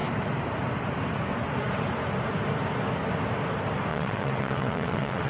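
Cassava chip drying machine running: a steady, even mechanical noise, heaviest in the low range, with no distinct rhythm. It cuts off abruptly just before the end.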